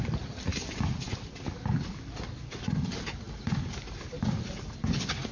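A basketball bouncing on a hard court: a steady run of low thumps about once every second, with faint voices under it.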